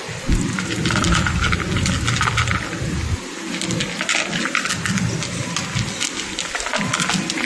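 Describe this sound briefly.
Two cats chewing dry kibble: a steady run of small, irregular crunches and clicks, with a low rumble underneath.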